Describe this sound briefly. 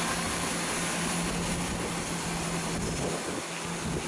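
CrossCountry Class 170 Turbostar diesel multiple unit running close past, its underfloor diesel engines droning at a steady pitch with a few even tones.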